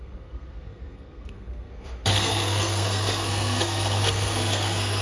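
Electric kitchen blender switching on about two seconds in and running at one steady speed for a short spell of blending.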